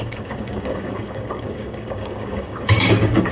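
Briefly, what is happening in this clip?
Spoon and ceramic bowl knocking and clinking as a bowl of cooked sago is handled.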